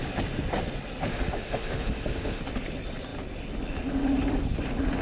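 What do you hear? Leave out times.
Mountain bike riding fast down a dirt trail, heard from a chin-mounted action camera: wind rush on the microphone, tyres on dirt, and the bike rattling, with sharp knocks over bumps.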